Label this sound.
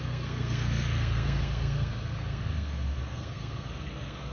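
rumble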